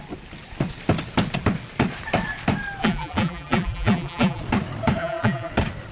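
Repeated hammer blows on timber, about three a second, nailing the wooden formwork of a concrete column.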